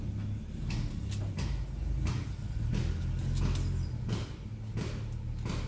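Small metal clicks and taps, about a dozen, as fan washers and parts are handled and fitted onto the motor shaft, over a steady low hum.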